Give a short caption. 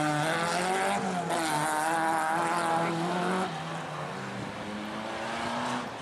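Several autocross race cars running hard round the circuit, engines revving up and falling away again and again as they change gear and brake for corners, often more than one engine at a time.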